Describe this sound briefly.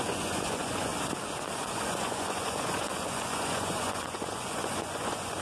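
Heavy rain and hail falling, a dense steady hiss with many scattered sharp ticks of hailstones striking.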